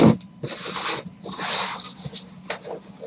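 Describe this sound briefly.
Cardboard shipping case being opened by hand: a series of scraping and rustling sounds with short knocks as the flaps are pulled back and the case is lifted off the boxes inside.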